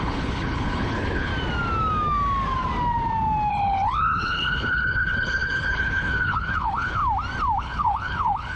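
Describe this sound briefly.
Police siren of an approaching California Highway Patrol unit.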